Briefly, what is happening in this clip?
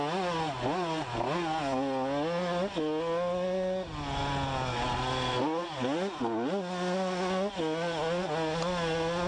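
Honda CR two-stroke motocross bike engine being ridden hard, its pitch rising and falling over and over as the throttle is opened and closed through the gears.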